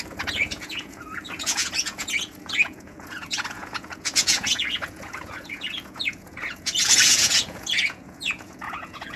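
A flock of budgerigars chattering with many short chirps and warbles, broken by bursts of wing flapping, the loudest burst about three-quarters of the way through.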